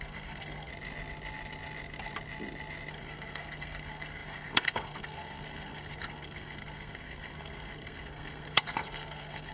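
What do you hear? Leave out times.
Teac PD-56 CD player's disc mechanism, miked close up.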